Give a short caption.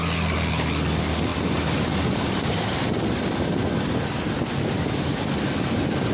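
City road traffic heard from a moving vehicle, with wind rushing on the microphone.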